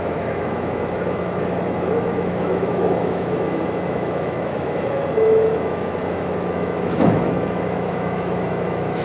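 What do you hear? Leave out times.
A New York City subway train stands at the platform with a steady hum from its idling equipment.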